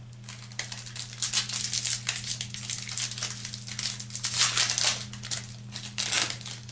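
Foil baseball card pack wrapper being torn open and crinkled by hand, in irregular crackly bursts, over a steady low hum.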